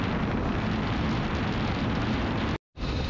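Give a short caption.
Wind buffeting the microphone of a camera held out from a moving TVS Apache RR 310 motorcycle, a loud, steady rush with the bike's running noise underneath.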